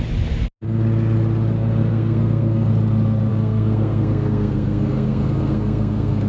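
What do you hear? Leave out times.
Lawn mower engine running at a steady speed while cutting grass, an even hum with no change in pitch.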